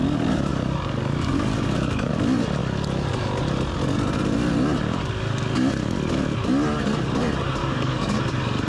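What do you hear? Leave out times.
KTM 250 dirt bike engine revving up and down continuously as the bike is ridden along a single-track trail, heard on board through the GoPro.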